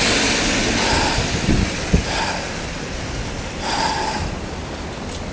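A car passing on a wet road, its tyre hiss fading away, over a steady wash of rain and wind.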